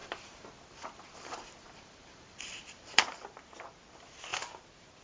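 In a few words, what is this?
paper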